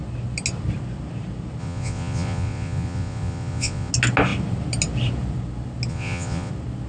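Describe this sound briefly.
Scattered clicks of a computer pointing device, singles and a few quick pairs at irregular intervals, over a faint low steady hum.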